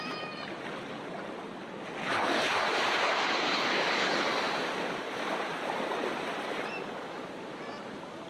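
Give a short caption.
Ocean waves breaking on a beach.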